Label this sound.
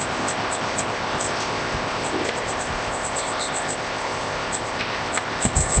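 chirping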